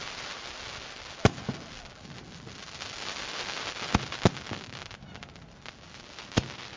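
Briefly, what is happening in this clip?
Japanese aerial firework shells bursting overhead: more than a dozen sharp bangs at irregular intervals, some in quick pairs. Between them runs a hiss that swells and fades.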